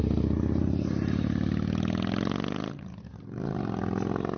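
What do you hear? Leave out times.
A motor vehicle's engine driving past close by, its pitch falling as it goes.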